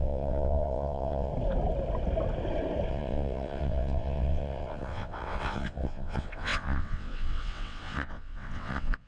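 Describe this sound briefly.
Whitewater rapid washing over and around a raft, heard partly underwater.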